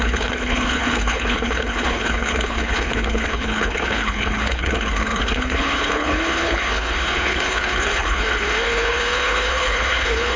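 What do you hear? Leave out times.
Dirt-track sprint car's V8 at race pace, heard on board.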